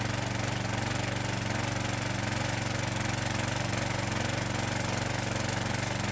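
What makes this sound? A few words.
tiller engine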